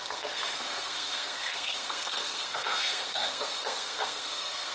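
A big screwdriver clicking and scraping against metal inside a piston pump as it is twisted to unthread the piston: scattered sharp ticks, the loudest a few about three seconds in.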